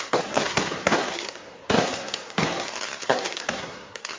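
Aerial fireworks display: a rapid, irregular string of bangs from bursting shells, several a second, with crackling between them.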